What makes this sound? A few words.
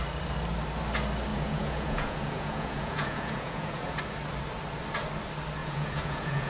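ticking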